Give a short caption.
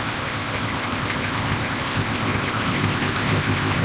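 Brush sanding machine running: its electric motors hum steadily under the hiss of the spinning abrasive brush wheels sanding a wooden strip fed through on rollers.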